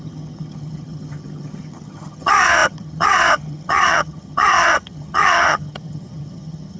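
Hooded crow cawing five times in an even series, each caw about a third of a second long and dropping slightly in pitch.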